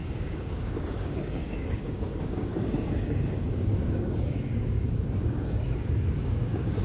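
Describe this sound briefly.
Double-stack intermodal container train rolling past close by: a steady, loud rumble and clatter of steel wheels on the rails.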